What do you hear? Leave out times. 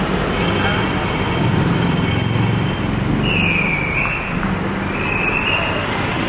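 City street traffic heard from a moving e-bike: motorcycles and motor tricycles running and passing close by over constant road noise.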